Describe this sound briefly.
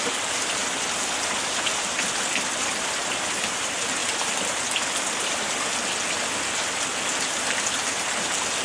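Steady rain falling: an even hiss with scattered faint drop ticks.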